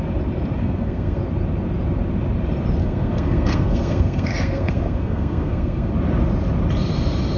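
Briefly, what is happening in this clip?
Gale-force wind buffeting the microphone.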